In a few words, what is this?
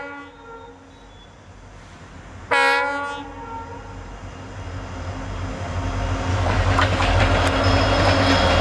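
locomotive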